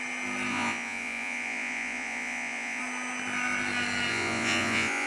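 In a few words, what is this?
rotary tool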